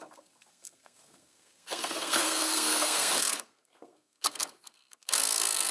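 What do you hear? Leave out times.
Scattered clicks and knocks.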